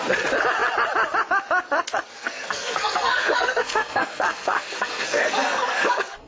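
A person laughing hard, a quick run of repeated ha-ha sounds that goes on for about six seconds and cuts off suddenly near the end.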